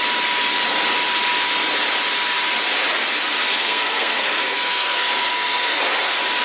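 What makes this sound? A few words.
paint sprayer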